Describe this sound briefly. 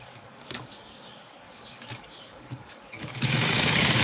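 Domestic sewing machine running in three stitching runs.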